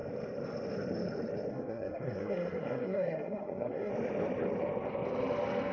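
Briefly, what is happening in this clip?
A LEO Express electric multiple unit pulling out of the station.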